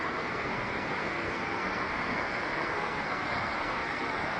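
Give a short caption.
Muddy floodwater rushing in a swollen torrent, a steady, even rushing noise that hardly varies.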